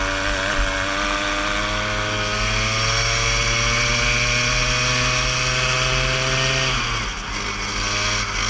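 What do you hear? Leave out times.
Go-kart engine heard from the driver's seat, its pitch climbing steadily as the kart accelerates.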